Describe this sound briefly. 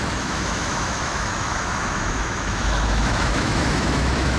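Black Sea surf breaking and washing up a pebble beach.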